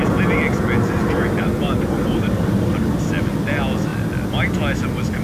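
Indistinct narrating voice, too muffled for its words to be made out, over a steady low rumble.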